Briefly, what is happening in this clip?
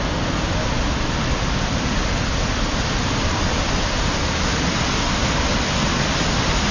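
The Rhine Falls, a large river waterfall, rushing steadily.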